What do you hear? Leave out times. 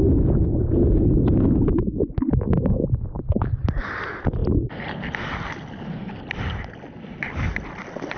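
Whitewater from a broken wave washing over a camera mounted on a surfboard.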